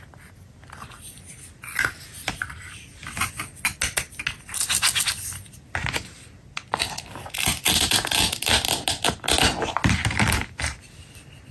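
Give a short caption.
Plastic toy food egg being pulled apart and handled: scratchy rasps from its hook-and-loop fastener pads and sharp clicks of the hard plastic pieces, in irregular bursts with short pauses.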